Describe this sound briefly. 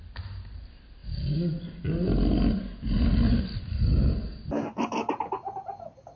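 A pet rabbit grunting in agitation while being stroked, in short bursts between rustling handling noises.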